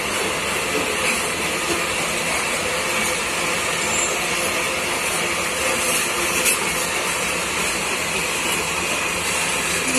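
Freight train of open-top steel wagons rolling past close by: a steady rumble and rattle of wheels on the rails, with a few sharper knocks, the loudest near the end.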